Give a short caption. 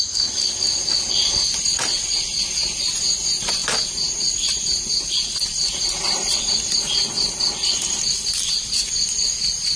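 Crickets chirping in a steady, fast, high trill.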